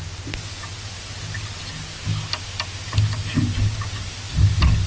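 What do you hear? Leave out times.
Irregular low thumps and knocks on a Skeeter bass boat's deck and hull, from anglers moving about while landing a smallmouth bass by hand, with scattered light clicks.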